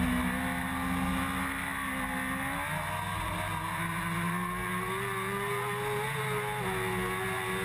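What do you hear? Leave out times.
Suzuki GSX-R 1000's inline-four engine at high revs, heard from onboard the motorcycle on a fast lap. The pitch rises and falls in long sweeps with the throttle.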